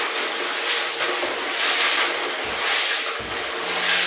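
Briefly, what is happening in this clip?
Water splashing in a stainless-steel kitchen sink as grains are rinsed in plastic bowls to wash the dust out.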